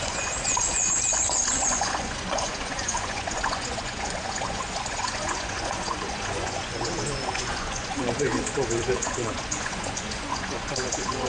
Alnwick Gardens, Alnwick, UK - Forgotten Garden Adventure Golf soundtrack ...
Adventure Golf ... Alnwick Gardens ... recording of soundtrack ..? tape loop ..? sound installation ..? as background to this feature ... stood next to one speaker recorded with open lavaliers clipped to baseball cap ... background noise of wind ... rain ... voices ... and a robin ...
25 September 2017, 12:30